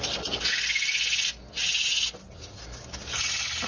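A small piece of Depron foam rubbed across sandpaper on a wooden sanding block: three scratchy sanding strokes, each under a second, with short pauses between.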